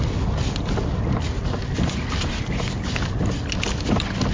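Low rumble of wind and water around a kayak on open water, with scattered small clicks and ticks throughout.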